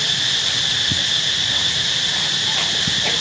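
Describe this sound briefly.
Steady chorus of insects, a continuous high-pitched drone.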